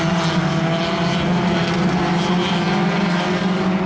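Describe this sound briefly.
Several race car engines droning as sedans lap a dirt speedway track, the engine notes drifting up and down in pitch as the cars pass.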